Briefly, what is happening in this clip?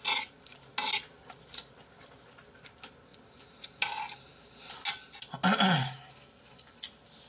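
Metal spoon clinking and scraping against a ceramic bowl of potato sujebi soup as it is scooped, in a few short clicks.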